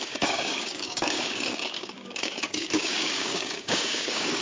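Die-cast metal toy cars (Hot Wheels and Matchbox) clattering and clinking against one another as a hand rummages through a box full of them, a continuous jumble of sharp clicks and knocks.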